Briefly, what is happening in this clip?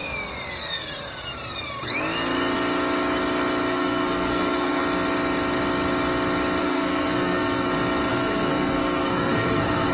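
Pressure washer running at a steady pitch.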